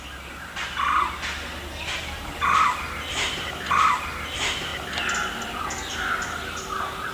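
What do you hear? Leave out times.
Birds calling.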